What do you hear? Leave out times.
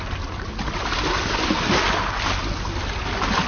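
Lake water lapping and washing in irregular swells, over a steady low rumble of wind on the microphone.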